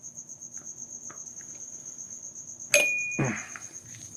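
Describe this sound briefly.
Sharp metal taps of a steel pin punch on a small pin in a milling machine feed knob.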